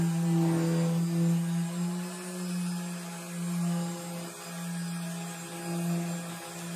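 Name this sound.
car polisher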